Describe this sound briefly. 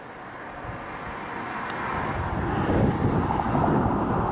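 A vehicle passing on the highway.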